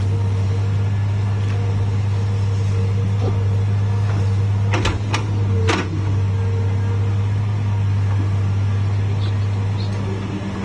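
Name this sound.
log loader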